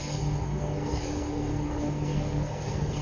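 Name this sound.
spoon on pan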